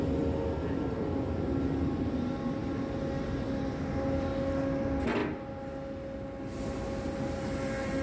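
Deck crane machinery running with a steady droning hum, a single sharp clank about four and a half seconds in, then the hiss of wheat grain pouring from the opened clamshell grab into the barge's hold near the end.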